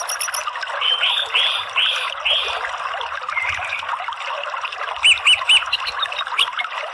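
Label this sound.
thrush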